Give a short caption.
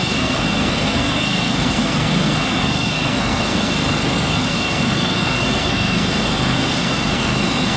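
Airbus EC135 T2+ helicopter running on the ground, its twin Turboméca Arrius 2B2 turboshafts giving a steady high whine over the rotor noise.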